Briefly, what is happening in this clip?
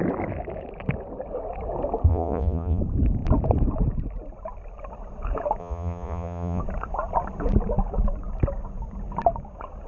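Muffled underwater sound picked up by a camera held under the sea surface: a dull, low rumble of moving water with scattered clicks and gurgles, and no high tones.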